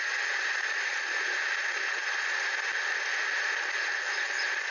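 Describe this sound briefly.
A loud, steady hiss with no bass, played back through a screen's speaker. It starts a moment in and holds unchanged throughout.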